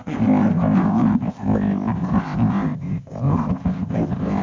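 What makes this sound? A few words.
big cats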